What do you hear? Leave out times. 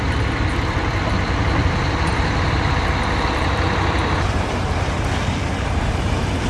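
Slow highway traffic on a slushy road: car and truck engines with tyres in slush, a steady low rumble.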